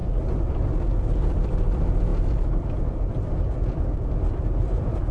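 Semi-truck engine and road noise heard from inside the cab: a steady low rumble.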